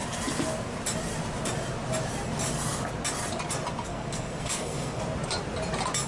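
Food-stall kitchen clatter: utensils and dishes clinking and knocking many times over a steady din of background voices and street noise.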